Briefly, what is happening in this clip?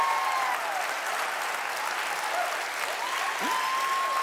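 Audience applauding after a ukulele performance.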